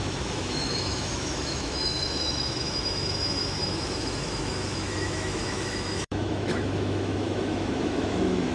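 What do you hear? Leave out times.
Madrid Metro trains running along a station platform.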